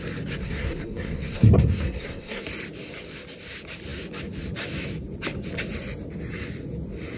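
Felt-tip marker scratching lightly over watercolour-painted paper in short, irregular strokes as feather lines are drawn. A soft low thump about one and a half seconds in.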